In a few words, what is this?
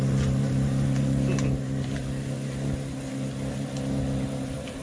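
car engine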